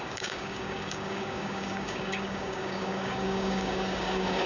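A dog gnawing on a piece of wood, its teeth crunching and clicking on the wood in a few sharp cracks, the loudest about half a second in. A steady low hum rises underneath in the second half.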